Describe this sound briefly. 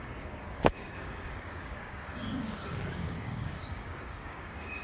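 Steady outdoor background noise with a low rumble, like distant traffic.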